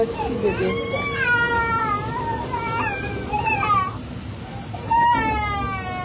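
A young child crying in several drawn-out, high-pitched wails that rise and fall.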